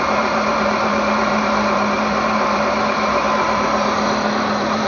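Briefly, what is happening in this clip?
Milling machine spindle running flat out, about 3,500 rpm, with a very small end mill taking light quarter-millimetre cuts along a keyway slot in a shaft under flowing coolant. The hum is steady.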